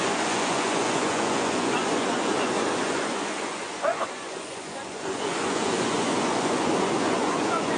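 Sea surf breaking and washing up a pebbly beach in a steady rush of noise. The surf swells twice, with a lull halfway through. A short voice-like sound cuts in briefly just before the lull.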